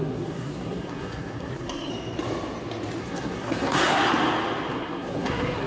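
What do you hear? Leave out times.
Badminton rackets hitting the shuttlecock in a doubles rally.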